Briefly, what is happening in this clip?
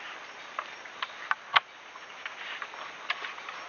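A bird calling in two groups of short, pitched calls.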